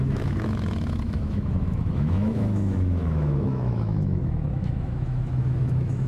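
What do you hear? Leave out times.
Cars and a motorcycle driving past one after another at low speed, their engines revving as they pull away.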